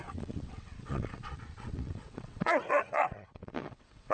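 Siberian huskies vocalizing in rough play: a low, grumbling sound for the first couple of seconds, then a quick run of three barks about two-thirds through and another burst of barking near the end.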